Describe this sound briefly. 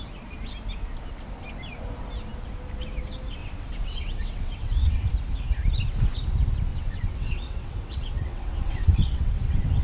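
Small birds chirping and singing all round, many short chirps.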